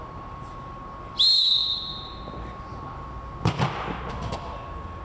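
Referee's whistle blown once in a single sharp, high blast about a second in, the loudest sound here; about two seconds later a single thud of a hard knock.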